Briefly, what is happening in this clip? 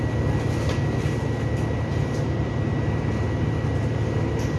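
Steady low mechanical hum with a thin, constant high whine, and a few faint light clicks.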